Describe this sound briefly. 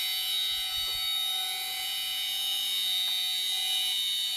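Aircraft autopilot gyroscope's three-phase gyro rotor spinning at full speed after its 400 Hz supply has been disconnected, so it is coasting: a steady high-pitched whine made of several tones. A few soft knocks come from the housing being handled and turned.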